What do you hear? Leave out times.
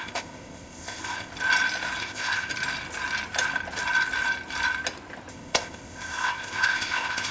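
Raw peanuts dry-roasting in a nonstick pan with no oil, rattling and clicking against the pan and each other as a slotted spatula stirs them; the skins are starting to crack.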